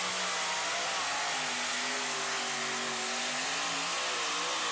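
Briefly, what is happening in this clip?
Pulling tractor's open-header engine revving up at full throttle as it drags the sled down the track.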